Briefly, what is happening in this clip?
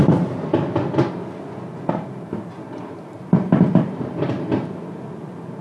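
Aerial fireworks shells bursting: many sharp bangs and booms in irregular clusters, separated by short pauses, over a low continuous rumble.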